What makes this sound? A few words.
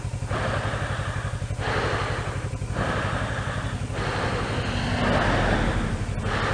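breathing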